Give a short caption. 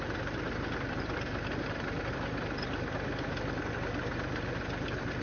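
Tractor engine running steadily while it pulls a potato digger, with the digger's rod-chain elevator rattling continuously as it sifts soil and potatoes.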